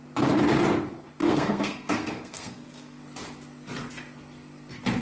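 Household handling noises while cleaning a toilet: two loud scraping, rustling sounds about a second long each near the start, then a few lighter knocks.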